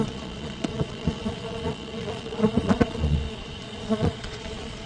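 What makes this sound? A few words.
stingless bees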